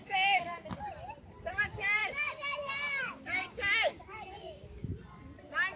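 Several young children calling and shouting in high voices as they play, overlapping one another, with a quieter stretch near the end.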